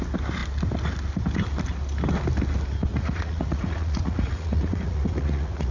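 A horse's hoofbeats on the sand footing of a riding arena as it canters, a quick run of soft thuds that grows loudest as the horse passes about one and a half to three and a half seconds in and then fades. A steady low rumble runs underneath.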